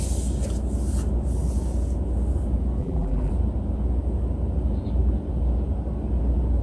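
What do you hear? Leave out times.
Steady low road and engine rumble of a car driving, picked up by a dashboard drive recorder.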